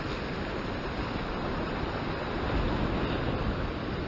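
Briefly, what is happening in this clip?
Ocean surf surging and breaking over a rock ledge.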